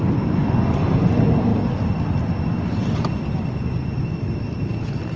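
Steady low outdoor background rumble, with a faint click about three seconds in.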